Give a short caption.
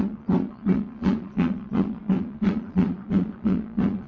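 GWR Manor class 4-6-0 steam locomotive accelerating with a passenger train.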